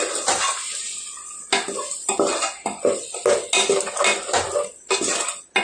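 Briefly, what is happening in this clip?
Wooden spatula stirring and scraping chicken masala in a nonstick pot.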